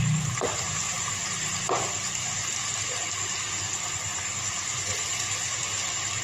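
Breaded fish fingers deep-frying in a small pan of oil over a low flame: a steady, even sizzle. A metal fork turning them clicks sharply against the pan twice, about a half and one and a half seconds in.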